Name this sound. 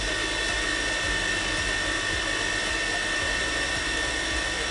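electric mixer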